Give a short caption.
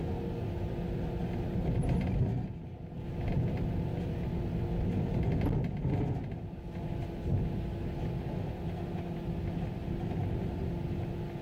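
Tractor-drawn aerial ladder truck under way, heard from inside its rear tiller cab.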